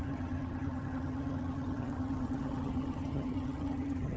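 Pontoon boat's outboard motor running steadily: a steady hum over a low rumble.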